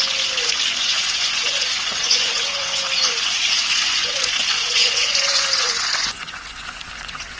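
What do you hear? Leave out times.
Chili spice paste sizzling as it fries in hot oil in a stainless steel pan, stirred with a wooden spatula.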